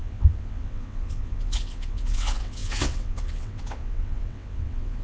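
A baseball card pack's wrapper being torn open and crinkled, in several short rustling bursts through the middle, after a soft thump about half a second in.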